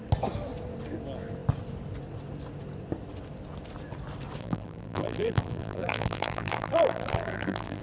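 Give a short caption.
A volleyball being struck during play: a string of sharp, separate smacks of hands and arms on the ball, some louder than others, with players' voices in between.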